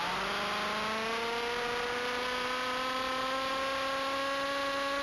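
30.5cc stroker two-stroke engine of an HPI Baja 5B 1/5-scale RC car at full throttle, heard from onboard. It revs up sharply in the first moment, then holds a high, steady note whose pitch creeps slowly upward as the car gathers speed, nearing its top of about 17,200 rpm.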